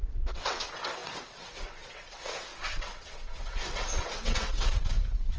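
Irregular rustling and scraping of materials being handled, starting about half a second in, with a low rumble underneath in the second half.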